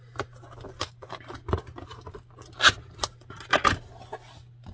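Cardboard box being opened by hand: flaps and cardboard inserts scraping, rustling and snapping against each other, with sharp cardboard clicks, loudest about three and four seconds in.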